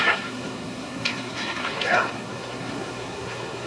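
Voices calling out during a roping run: a short sharp shout at the start and a rising-and-falling call about two seconds in, over a steady low hum.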